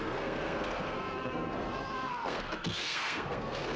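A man's long, loud yell held for about two and a half seconds over a dense noisy bed, then a short noisy crash about three seconds in.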